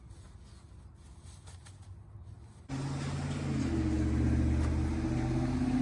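A motor vehicle's engine running on the road alongside, a steady low engine note that starts abruptly about two and a half seconds in and grows a little louder around the middle. Before it there is only a faint background with a few light clicks.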